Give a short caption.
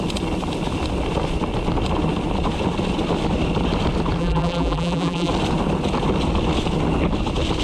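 Mountain bike descending a rough dirt trail: wind rushing over the helmet- or body-mounted action camera's microphone, with the tyres and bike rattling over the ground.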